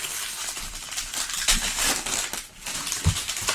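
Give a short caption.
Foil trading-card pack wrappers crinkling and crackling as packs are torn open and handled by hand, with occasional soft knocks.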